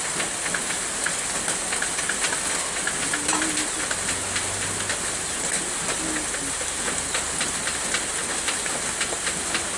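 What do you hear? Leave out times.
Cooking over wood-fired clay stoves: a steady sizzling hiss from the wok over the fire, with scattered crackles and a few louder pops from the burning wood.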